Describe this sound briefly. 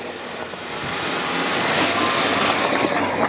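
Jeep Wrangler moving off slowly over snow.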